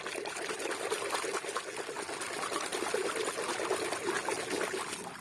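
Muddy water sloshing and splashing steadily in a plastic basin as a hand scrubs a mud-caked toy bus under the water.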